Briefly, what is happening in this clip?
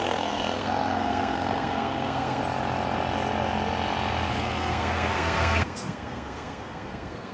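Motor vehicle engines running.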